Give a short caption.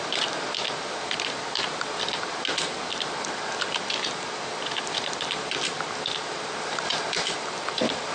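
Typing on a computer keyboard.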